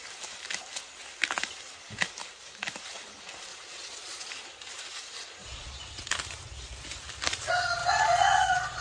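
A rooster crows near the end: one long call of about two and a half seconds. Before it, faint rustling and snapping of weeds being pulled from soil by hand.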